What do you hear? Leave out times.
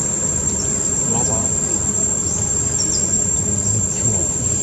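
Insects droning on one steady, high-pitched note, with short high falling chirps scattered over it and a low outdoor background rumble.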